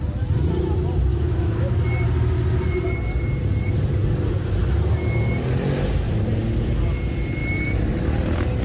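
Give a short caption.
A classic rally car's engine running at low speed as it rolls past close by, with people talking around it.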